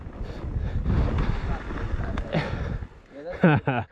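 Mountain bike rolling fast over a dirt and gravel singletrack: a steady rushing noise of tyres on the trail and the bike rattling over rough ground. A rider gives a short shout or laugh near the end.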